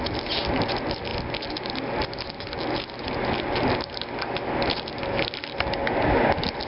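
Foil wrapper of a Pokémon trading-card booster pack crinkling and crackling in irregular bursts as fingers pick and pull at its edge, struggling to tear it open.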